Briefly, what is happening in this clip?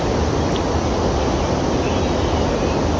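River rapids rushing steadily.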